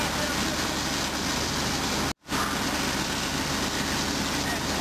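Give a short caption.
Steady loud din of a working fire scene: engines running under a constant rushing noise, with indistinct voices.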